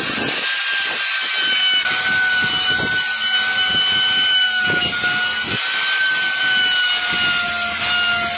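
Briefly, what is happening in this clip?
Electric power tool cutting wood: a steady high whine that wavers slightly as the load changes, over a constant hiss of the cut.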